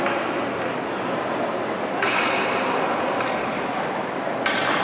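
Ice hockey rink during warm-up: a steady rush of skates on ice and arena noise, with a sharp knock of a puck strike about two seconds in and another near the end, each ringing on briefly in the big hall.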